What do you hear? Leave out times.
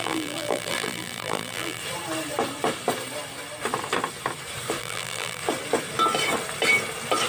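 Wooden spatula stirring and scraping an onion-tomato spice masala frying in oil in a metal pot: a steady sizzle with frequent irregular knocks and scrapes of the spatula against the pot.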